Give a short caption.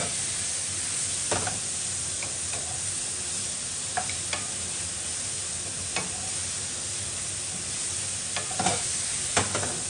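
Mushrooms sizzling steadily in a frying pan.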